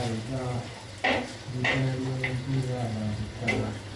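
Lamb kavurma sizzling as it fries in sheep's tail fat, with a few sharp clicks.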